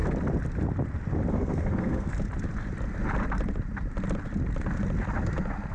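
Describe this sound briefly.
Wind blasting across the microphone as a mountain bike rides down a dry, rough dirt singletrack, with a steady rumble and scattered rattles and clicks from the tyres and bike over the trail.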